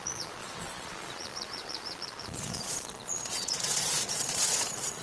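Outdoor ambience with a small bird calling: a quick run of about eight high repeated notes about one and a half seconds in, then a rustling hiss with a few faint chirps for a couple of seconds.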